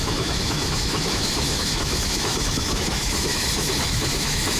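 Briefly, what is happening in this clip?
Steam locomotive (1910 Swedish-built E2) running along the line: steady running noise and rail clatter, with a thin steady high whine.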